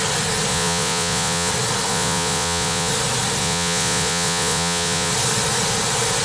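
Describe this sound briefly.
Steam locomotive drawing slowly up to the platform, giving off a steady hiss of steam that grows gradually louder as it comes closer.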